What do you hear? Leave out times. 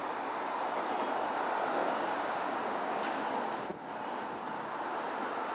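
City street ambience.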